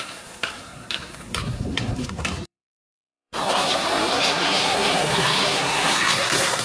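Skateboard on concrete: a few sharp clacks of the board, then wheels rolling. The sound cuts out completely for under a second a little before halfway, then steady rolling noise of wheels on concrete.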